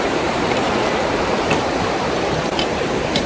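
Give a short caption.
Shallow Virgin River water flowing over rocks, a steady rush.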